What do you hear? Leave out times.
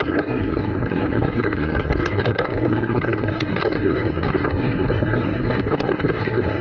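Giant Trance mountain bike rolling down a dirt and rocky trail: a steady rumble and rattle of tyres and bike over the ground.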